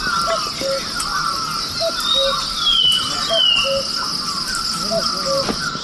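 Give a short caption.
Woodland ambience: a steady high-pitched insect drone.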